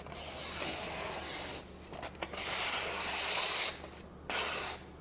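A Hitohira Tanaka Blue #1 carbon-steel gyuto slicing through a hanging sheet of paper with a soft, even hiss: two long strokes, then a short one near the end. The cut is this quiet because the edge is very sharp straight out of the box, having scored 120 on a sharpness tester.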